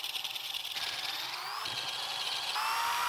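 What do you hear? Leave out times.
Corded electric drill driving a 1¼-inch spade bit into a log, the motor's whine dipping and rising in pitch as the bit bites.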